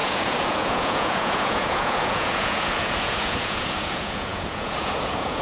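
Ocean surf washing steadily on a sandy beach, with wind rumbling on the microphone.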